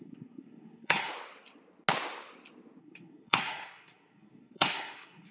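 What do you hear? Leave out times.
Five gunshots from a cowboy action shooter firing at steel targets.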